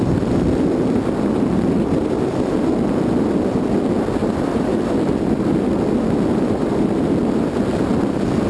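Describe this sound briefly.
Honda VFR750's V4 engine running at road speed under heavy wind rush on the microphone.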